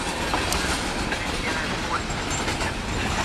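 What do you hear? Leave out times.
A freight train's cars rolling past: the steady rumble of steel wheels on rail.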